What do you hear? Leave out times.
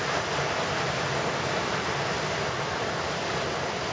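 Boeing 767-300 airliner's jet engines spooling up into full reverse thrust after touchdown.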